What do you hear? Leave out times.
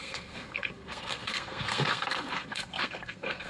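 Close-up mouth sounds of eating a breakfast chicken sandwich and hot Cheetos: wet chewing and smacking with bits of crunching.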